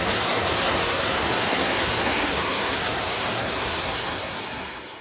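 Rushing mountain creek: a steady wash of white water over rocks, fading out near the end.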